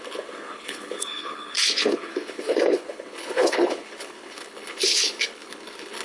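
Short noisy scuffles from a Yorkshire terrier moving about on a hardwood floor beside a wire cage. There are about five bursts, the loudest one and a half to three and a half seconds in, and a single sharp click about half a second in.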